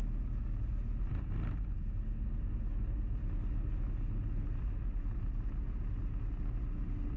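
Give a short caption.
Motorcycle engine running steadily on the move, under a heavy low rumble of wind and road noise.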